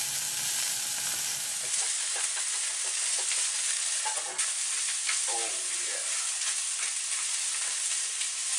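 Chicken breasts sizzling hot in olive oil in a frying pan: a steady frying hiss with a few small crackles and clicks.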